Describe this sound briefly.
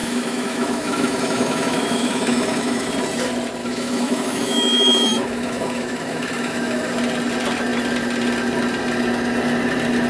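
Bandsaw running and sawing.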